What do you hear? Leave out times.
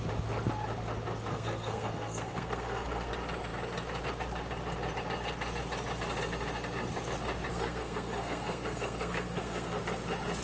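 Radio-controlled Huina 1580 metal excavator driving on its tracks: small electric motors whirring over a steady low hum.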